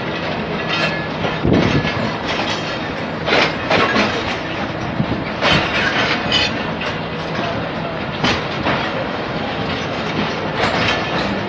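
Passenger train coaches rolling slowly in reverse along a platform, with a steady rumble and irregular wheel knocks over the rail joints every second or two.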